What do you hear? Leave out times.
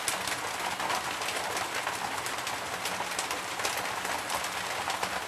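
Rain falling on asbestos-cement (fibre-cement) roof sheets, heard from inside under the roof.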